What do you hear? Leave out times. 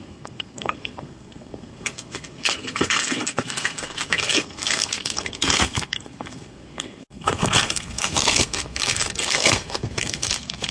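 Close crackling and crinkling rustle.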